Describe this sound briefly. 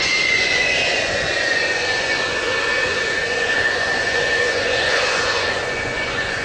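F-4EJ Kai Phantom II's twin J79 turbojets running at taxi power as the jet rolls past: a steady high whine over a rushing noise.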